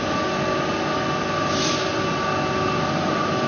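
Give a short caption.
CairnGorm Mountain funicular railway car running slowly up its track into the station: a steady hum with several held tones, and three brief hisses.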